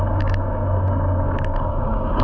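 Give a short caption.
Polaris Ranger XP 1000 side-by-side driving at a steady pace, its twin-cylinder engine running evenly, with scattered sharp clicks and ticks throughout.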